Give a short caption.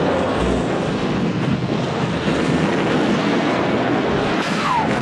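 Film battle sound: continuous gunfire and explosions in a dense, loud din.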